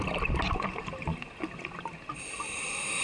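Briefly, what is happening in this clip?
Scuba diver breathing through a regulator underwater.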